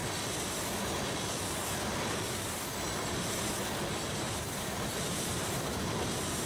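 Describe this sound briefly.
A freight train of tank cars rolling past close by: the steady rumble of steel wheels on rail, with clicking as wheels cross rail joints and a thin, steady wheel squeal.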